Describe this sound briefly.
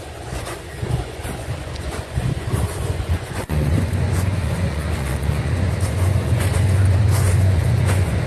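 Outdoor ambience with irregular rumbling of wind on the microphone and scattered light knocks.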